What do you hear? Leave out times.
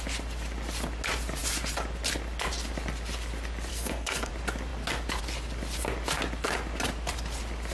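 A tarot deck being shuffled by hand.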